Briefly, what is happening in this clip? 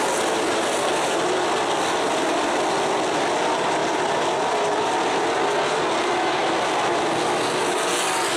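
A pack of winged dirt-track sprint cars racing, their V8 engines running loud and continuous, with the pitch rising and falling as cars pass close by.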